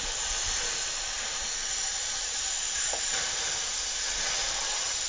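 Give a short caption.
Steady hiss of a dental rinse: the air-water syringe spraying the prepared tooth under suction.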